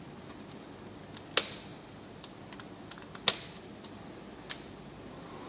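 Sharp clicks of switches being turned on the front panel of a main power distribution drawer: two loud clicks about two seconds apart, then a fainter one, with a few light ticks between.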